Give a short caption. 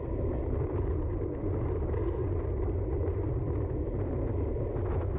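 Steady wind rush and buffeting on the microphone of a bike-mounted action camera, riding at around 24 mph, with road and tyre rumble underneath.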